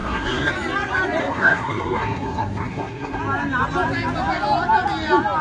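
Many voices of players and spectators talking and calling out at once, overlapping into a continuous chatter with no single clear speaker.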